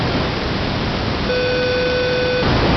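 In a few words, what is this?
beep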